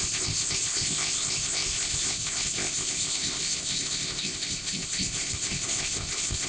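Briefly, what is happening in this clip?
A small silicon carbide block scrubbed rapidly back and forth over the face of a Venev bonded diamond sharpening stone, a steady gritty rasping. It is cleaning off the stone's loading of swarf.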